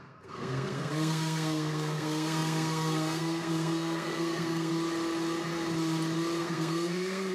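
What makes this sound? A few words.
blender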